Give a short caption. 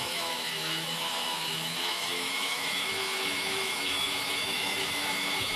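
Die grinder spinning a blue buffing wheel against the aluminum combustion chamber of a cylinder head, polishing out the last fine lines: a steady whine with hiss that wavers as the buff is pressed in and moved around.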